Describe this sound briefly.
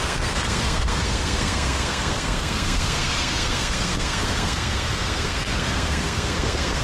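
Steady rushing of waterfall water, an even hiss without pauses, with a couple of faint knocks.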